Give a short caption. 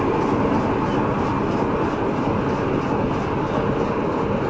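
Diesel-hydraulic shunting locomotive (CFR class LDH) running and moving along the track.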